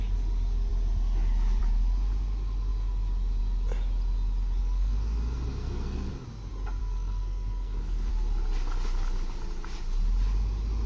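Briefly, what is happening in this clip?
CAT D7R bulldozer's diesel engine running steadily under load, with a faint steady whine above it and scattered sharp knocks and clanks.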